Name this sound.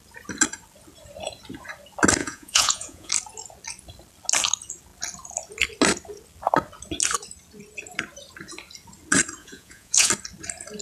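chewing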